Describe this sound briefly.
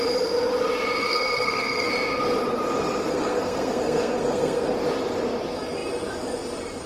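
Milan Metro Line 2 'Tradizionali' train running.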